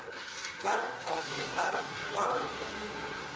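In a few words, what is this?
dog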